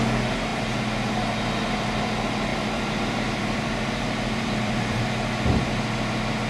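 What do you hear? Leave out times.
Diesel multiple unit standing at the platform with its engine idling, a steady low hum muffled by the station window glass.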